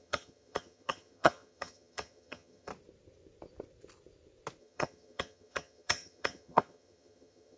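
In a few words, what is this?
hand tool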